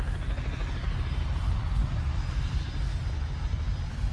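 Wind buffeting the microphone: a continuous, irregular low rumble with faint outdoor background noise behind it.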